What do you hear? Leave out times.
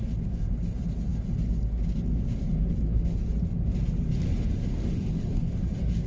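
Steady low rumble of a truck being driven, its engine and road noise heard from inside the cab.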